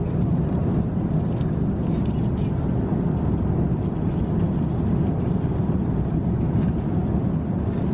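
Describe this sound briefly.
Steady low cabin noise of an Airbus A350-900 airliner in flight, with faint scattered clicks from plastic meal-dish lids being handled.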